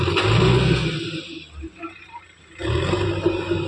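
JCB backhoe loader's diesel engine revving hard twice under working load: one burst about a second and a half long, then a second burst starting about three seconds in.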